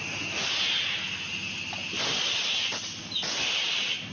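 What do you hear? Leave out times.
Fully pneumatic PET jar blow moulding machine running: repeated loud hisses of compressed air with sharp valve clicks, over a steady low hum.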